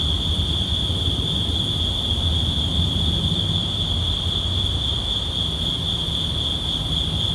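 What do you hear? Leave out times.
A steady, unbroken, high-pitched chorus of night insects, with a low rumble underneath.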